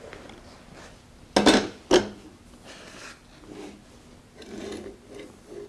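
An electric motor is set down and shifted on a steel motor-mount plate: two loud metal clanks about a second and a half and two seconds in, then softer knocks and scraping as it is slid into position.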